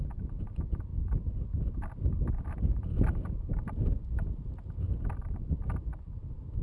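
Wind buffeting the microphone of a camera towed on a line under a paraglider in flight, with irregular light knocks and clicks scattered through it.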